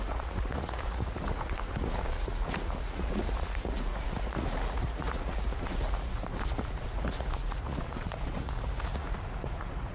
Kantrida, Rijeka, walking on snow
Rijeka, Croatia, 26 December